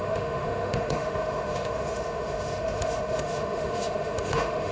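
Small clicks and handling taps from a smartphone being pressed together by hand during reassembly: two light clicks about a second in and a sharper, louder click near the end, over a steady faint hum.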